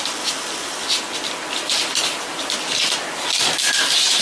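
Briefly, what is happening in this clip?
Two dogs playing on a laminate floor: their claws click and scrabble in quick, irregular bursts with scuffling as they move about.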